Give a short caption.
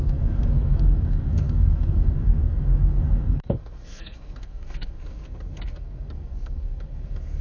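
Steady low engine and road rumble inside a moving car.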